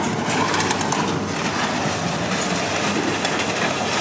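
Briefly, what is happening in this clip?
Scrap metal clanking and scraping as a heavy truck is loaded, over heavy machinery running.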